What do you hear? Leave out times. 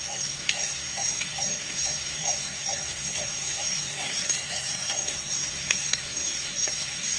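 Rainforest canopy ambience: insects keep up a steady, pulsing high-pitched drone.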